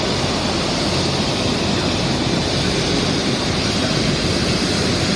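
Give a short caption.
Qantas Airbus A380's four Rolls-Royce Trent 900 jet engines running as the airliner taxis by. A steady jet rumble and hiss grows gradually louder as the aircraft draws close.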